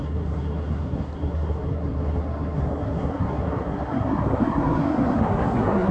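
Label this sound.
vehicle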